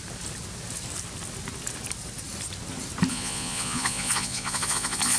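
Rustling and scratching of dry leaves and bark from macaques moving and feeding, with scattered sharp clicks that grow busier in the second half; the loudest click comes about five seconds in.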